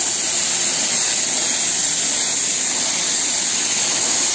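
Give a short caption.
Contact adhesive being sprayed from a spray gun onto seat foam.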